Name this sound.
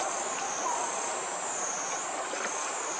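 insects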